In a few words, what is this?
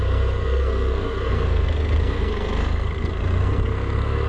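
motorcycle engine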